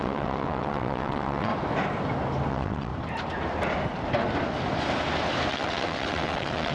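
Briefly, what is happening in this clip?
High-reach demolition excavator's diesel engine running under load while its hydraulic crusher jaws bite through a reinforced-concrete floor slab, with irregular cracks and clanks of breaking concrete and rebar and falling rubble.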